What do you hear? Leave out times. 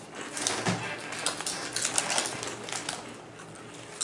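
Doritos tortilla chips being crunched while chewed, in irregular clusters of crisp crackles.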